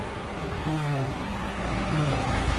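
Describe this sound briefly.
Classic sports cars, an MGB among them, driving past one after another, engines running and rising in pitch as they accelerate.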